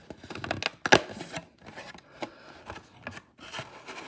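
Cardboard trading-card hobby box being opened by hand: the lid is pulled up and the cardboard rubs and scrapes. There is a sharp snap about a second in.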